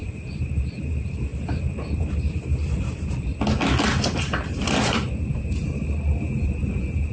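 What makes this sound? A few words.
diaper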